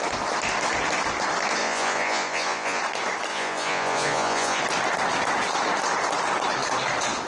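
Audience applauding: dense, sustained clapping that dies away near the end.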